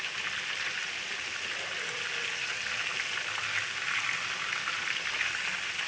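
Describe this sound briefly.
Beef seekh kababs on wooden skewers deep-frying in hot oil in a wok: a steady sizzling hiss with fine crackles.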